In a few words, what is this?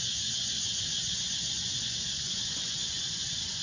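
insects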